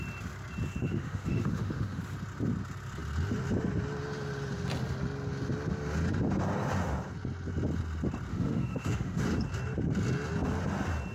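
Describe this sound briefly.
Yamaha snowmobile engine running and revving up in repeated surges, straining under load as it tows a light aircraft stuck in deep snow. Three short runs of evenly spaced high beeps sound over the engine.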